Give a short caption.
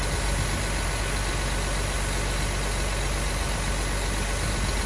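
Scania R124-420 tractor unit's 12-litre inline-six diesel engine running steadily, powering the truck-mounted HMF crane as the boom is folded down.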